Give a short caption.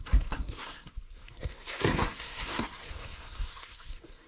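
A small barramundi splashing at the surface as it is scooped into a landing net, with water sloshing and pouring through the mesh.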